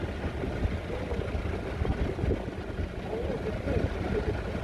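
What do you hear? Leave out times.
Clark C30 forklift engine running steadily as the truck is driven at low speed.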